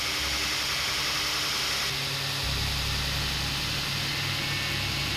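Belt grinder running with a spring-steel knife blank held against the abrasive belt: a steady grinding hiss over a low motor hum. The tone shifts slightly about two and a half seconds in.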